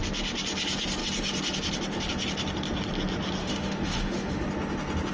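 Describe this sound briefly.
Hand sanding with 180-grit sandpaper over a puttied seam on a plastic model kit's hull: rapid, steady back-and-forth rubbing strokes of the paper on the putty and styrene.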